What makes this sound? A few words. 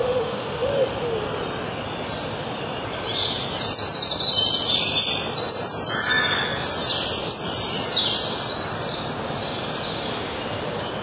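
scissors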